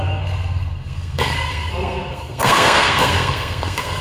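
Badminton rackets hitting a shuttlecock in a rally. A fainter hit comes about one and a half seconds in, then a loud, sharp smack just past the middle that rings on briefly.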